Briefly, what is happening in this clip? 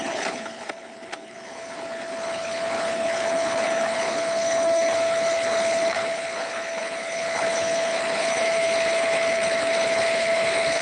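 Vacuum cleaner running over artificial grass, a steady whine over a rushing hiss, with a few short knocks and clicks.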